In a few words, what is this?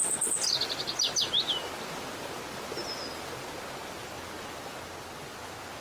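waterfall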